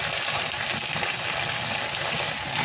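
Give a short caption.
Meat cubes and tomato sauce frying in a pan with a steady crackling sizzle.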